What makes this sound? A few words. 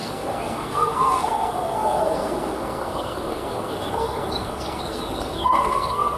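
birds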